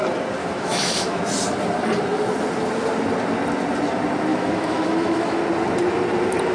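Electric train running, heard from inside the car: steady rolling rumble with a motor whine that slowly rises in pitch as the train gains speed. Two short hisses come about a half and one and a half seconds in.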